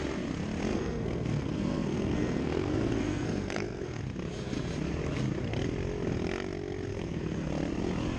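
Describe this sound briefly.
Dirt bike engine revving up and down without pause as it climbs a rocky trail, heard from the rider's helmet, with scattered knocks.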